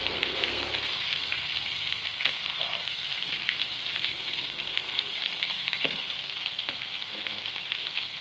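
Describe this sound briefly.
Battered prawns deep-frying in a pan of hot oil: a steady crackling sizzle, with the pieces stirred and turned by a slotted spoon.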